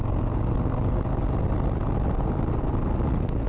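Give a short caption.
Harley-Davidson Street Bob 114's Milwaukee-Eight 114 V-twin running at a steady cruise, a low even drone under loud wind rush on the camera microphone.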